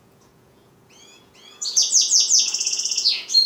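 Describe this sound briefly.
Six-month-old goldfinch mule (goldfinch × canary hybrid) singing: a few rising chirps.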